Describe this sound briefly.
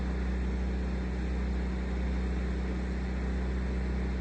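An engine running steadily at a constant speed, its low hum unchanged throughout.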